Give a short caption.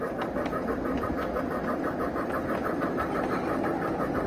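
Electric steam-outline locomotive's onboard Phoenix sound card playing simulated steam exhaust chuffs in a fast, even rhythm, with the locomotive under throttle on a grade. A steady rumble of the train running on the track lies beneath.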